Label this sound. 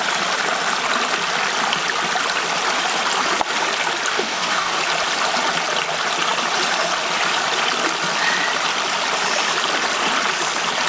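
stream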